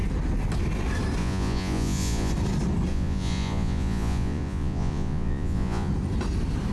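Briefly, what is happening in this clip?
Freight train of covered hopper cars rolling past at a grade crossing.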